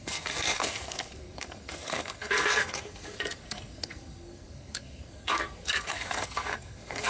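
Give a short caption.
An empty aluminium drink can knocks and rings as it is laid on hard ground.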